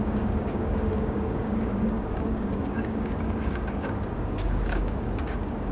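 Mechanical pencil scratching on a thin white oak strip as it is marked, in a few short, light strokes, over a steady low hum.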